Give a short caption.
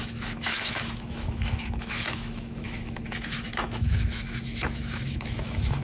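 Paper and card rustling and brushing as hands turn the pages of a handmade junk journal and lift its loose paper inserts, with a few sharp taps.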